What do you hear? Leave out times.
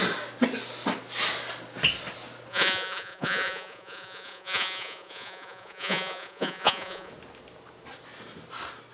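A man coughing and breathing hard in short, irregular gasps, over a steady low hum.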